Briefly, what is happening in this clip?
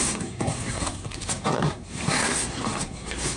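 Zipper of a fully packed Nomad Lane Bento fabric travel bag being pulled closed in short, uneven runs. Rustling and a few thumps come in between as the bag is shifted and turned.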